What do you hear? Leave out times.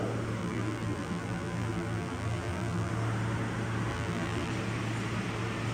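New York City subway car running through a tunnel, heard from inside the car: a steady rumble of wheels on rails with an even low hum underneath.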